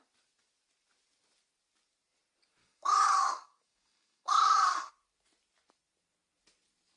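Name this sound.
crow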